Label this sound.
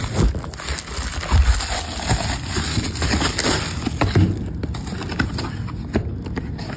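plastic mailer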